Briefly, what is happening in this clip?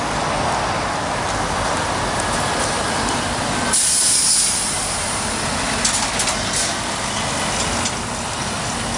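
Heavy Scania lorry diesel engines running as the trucks manoeuvre slowly.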